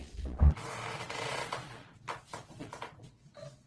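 A tall wardrobe being shifted by hand across a hardwood floor: a knock about half a second in, then a scraping slide and a few light knocks.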